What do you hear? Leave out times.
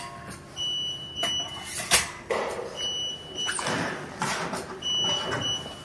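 Stainless steel tissue-processor dehydration baskets and slotted inner racks clinking and rattling as they are handled and fitted together.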